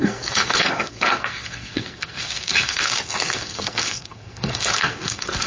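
Thin clear plastic crinkling and crackling in irregular bursts as clear acrylic stamp sheets and their cellophane packaging are handled.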